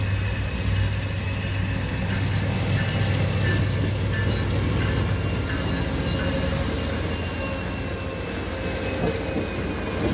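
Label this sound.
passenger train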